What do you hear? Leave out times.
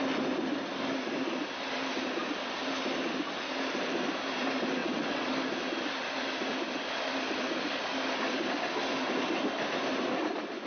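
Crude oil tank cars of a freight unit train rolling past, steel wheels clicking in an even rhythm over the rail joints, with a steady hum under the rolling noise.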